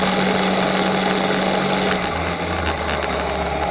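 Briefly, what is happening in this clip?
Go-kart engine running continuously, heard onboard.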